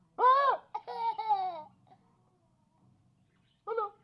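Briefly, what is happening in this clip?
A toddler laughing in short high-pitched bursts, about three of them with pauses between.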